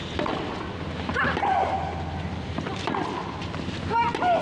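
Tennis rally: four racket strikes on the ball, about one every one and a half seconds, alternating between the players. One player grunts with every other shot, about one and a half seconds in and again near the end.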